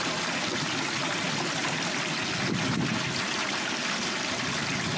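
Steady hiss of outdoor turkey fryers: propane burners under lidded stockpots of hot oil with turkeys frying in them. A few brief knocks sound over it, the loudest about halfway through.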